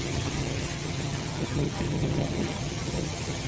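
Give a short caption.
Steady rain falling, a continuous hiss of drops on ground and awnings.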